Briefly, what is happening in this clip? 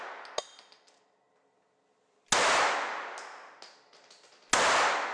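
Three rifle shots in an indoor shooting range.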